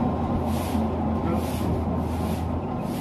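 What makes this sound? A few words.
machinery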